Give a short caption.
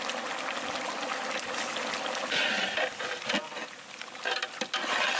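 Food cooking in a large pot over a wood fire: a steady sizzling hiss with many small crackles and clicks.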